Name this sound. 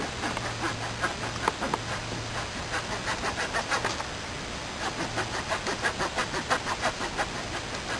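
knife on wood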